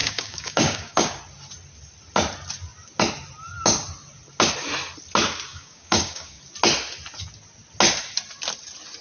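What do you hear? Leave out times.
A bolo knife chopping into ficus wood and roots.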